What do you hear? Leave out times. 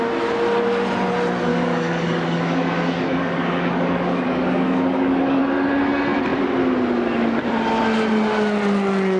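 Le Mans prototype race cars at racing speed, several engines heard at once.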